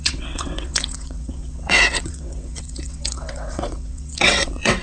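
Close-up eating sounds: chewing a mouthful of instant noodles, with scattered clicks and scrapes of a metal fork and spoon against a ceramic plate. The sounds grow louder and busier near the end.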